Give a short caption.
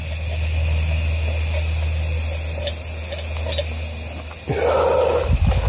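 Antique brass gasoline blowtorch's small priming flame burning at the burner with a steady low rumble, the gasoline burning off.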